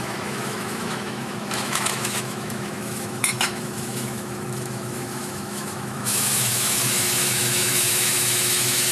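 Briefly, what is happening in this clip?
A metal spatula scrapes and taps on a hot flat-top griddle over frying eggs, giving sharp clicks over a sizzle.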